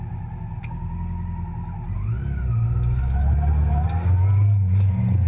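Yamaha R6's inline-four engine running at low revs as the bike pulls away, getting louder from about one and a half seconds in.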